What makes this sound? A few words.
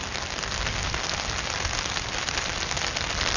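rain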